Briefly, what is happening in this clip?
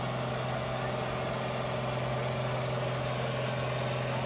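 International 856 tractor engine running hard and steady under heavy load as it pulls a weight-transfer sled, its pitch holding even.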